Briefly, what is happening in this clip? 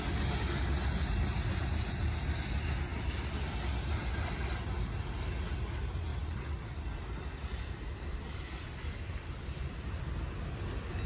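Union Pacific freight train of hopper cars rolling past a grade crossing.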